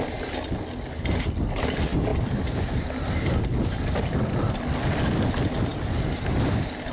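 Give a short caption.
Mountain bike riding over a rough dirt trail: wind buffeting the camera microphone, mixed with tyre rumble and short knocks and rattles from the bike.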